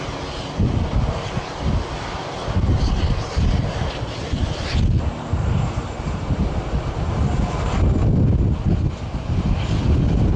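Airbus A340-300's four CFM56 jet engines running at low power on the ground, a continuous jet noise over a low rumble that rises and falls.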